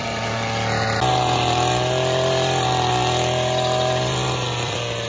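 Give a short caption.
A few bird chirps.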